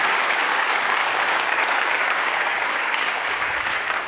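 Audience applauding: many hands clapping steadily.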